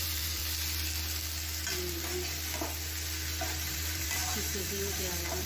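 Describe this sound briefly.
Chopped ridge gourd sizzling in hot mustard oil in a metal kadhai while a metal spatula stirs it, with scattered scrapes and clinks of the spatula against the pan.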